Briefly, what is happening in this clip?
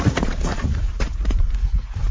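BMW R1200GS motorcycle on a rough gravel track.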